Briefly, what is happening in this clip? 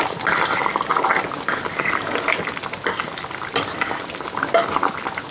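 Spoon stirring a stainless-steel pot of simmering tomato sauce with meatballs, clinking and scraping against the pot with several sharp clinks, over a low bubbling.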